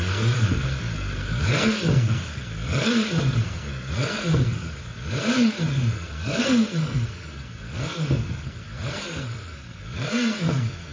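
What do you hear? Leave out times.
BMW S1000RR inline-four engine breathing through an Akrapovic slip-on muffler.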